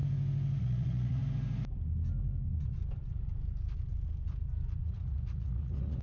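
Subaru WRX STI engine: a steady drone for about two seconds, then the lower rumble of the car being driven, heard from inside the cabin, with light ticks of rain on the windshield.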